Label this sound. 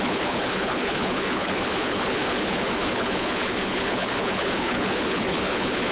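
phone line noise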